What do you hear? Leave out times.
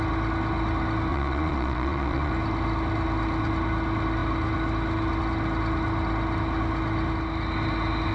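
An engine running steadily at a constant speed while a grain auger carries shelled corn up from a gravity wagon's hopper.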